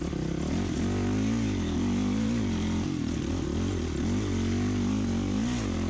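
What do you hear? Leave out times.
Dirt bike engine running under way, its pitch rising and falling with the throttle, heard through a helmet-mounted camera.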